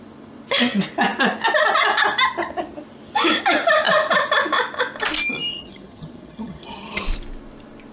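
A woman laughing hard in two long bouts. A short glassy clink rings about five seconds in, and a single knock follows near the end.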